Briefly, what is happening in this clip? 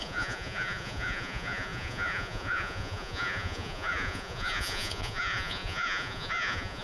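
An animal calling over and over.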